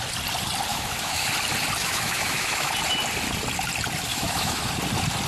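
Small harbour waves lapping and washing against sandstone rocks at the water's edge, with water trickling and gurgling among the rocks, a little louder from about a second in.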